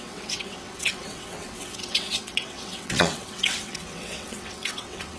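Close-up eating sounds: wet chewing and lip smacks, with the squish of rice being mixed by hand on a plate, in short irregular clicks, loudest about two and a half seconds in.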